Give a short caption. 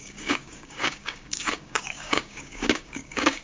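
A person biting and chewing chunks of white powdery ice.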